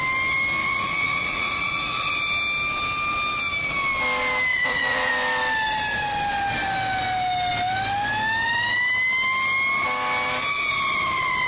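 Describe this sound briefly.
Fire engine siren heard from inside the cab over the truck's running engine.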